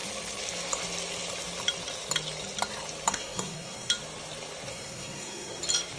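Finely chopped onions sizzling as they fry in hot oil with cumin seeds in a pot, a steady hiss. Scattered sharp clicks and taps run through it as the last onions are scraped and tapped out of the bowl.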